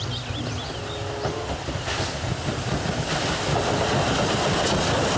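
Steam locomotive and its coaches passing on the rails, a rhythmic low clatter with a rising rush of noise that is loudest in the last few seconds as the engine draws level.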